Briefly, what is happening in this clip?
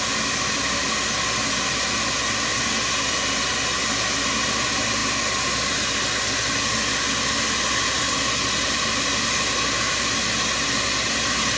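Jet airliner's turbofan engine running steadily at idle: an even rushing noise with a steady high whine through it.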